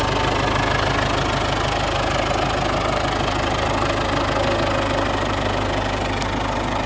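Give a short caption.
Case International 685 tractor engine running steadily.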